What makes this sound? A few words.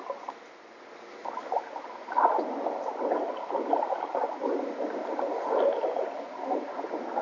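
water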